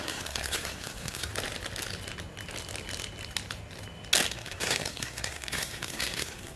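Clear plastic bag crinkling as hands handle it and pull it open, with one sharp, louder crackle about halfway through.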